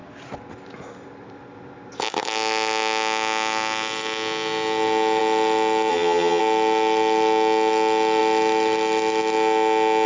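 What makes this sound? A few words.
TIG welding arc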